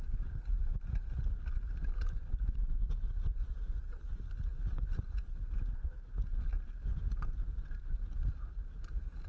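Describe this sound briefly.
Fatbike riding downhill over bumpy snow: an uneven low rumble of wind buffeting the camera microphone and the fat tyres rolling over the snow, with scattered light knocks and clicks from the bike.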